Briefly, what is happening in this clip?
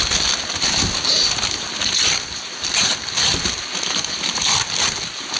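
Rain falling steadily, with many irregular louder drips and taps.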